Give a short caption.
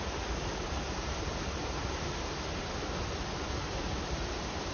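Jiktang Falls, a wide curtain waterfall partly iced over, pouring into its plunge pool: a steady, dense rush of falling water that does not change.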